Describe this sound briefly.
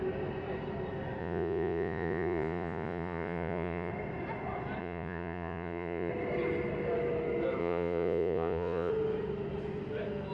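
Delhi Metro train running along an elevated track, heard from inside the coach: a steady rumble of the moving train, with steady tones that shift in pitch now and then.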